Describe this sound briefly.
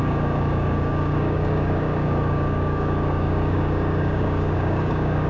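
A steady, unchanging motor drone, low and even, with a constant thin high whine over it.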